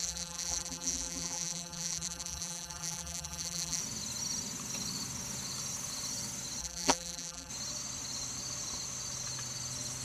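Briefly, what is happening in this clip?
Steady chorus of crickets and other insects, a high pulsing trill.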